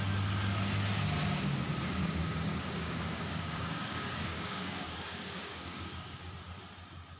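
A motor vehicle's engine passing close by, loud at first, then fading away over several seconds.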